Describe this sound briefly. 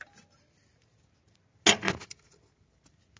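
Hands fitting a rubber clutch-fork dust boot onto a gearbox housing: scattered faint clicks and knocks of handling.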